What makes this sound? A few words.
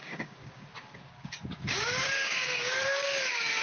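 angle grinder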